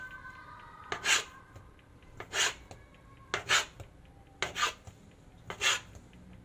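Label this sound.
dough scraper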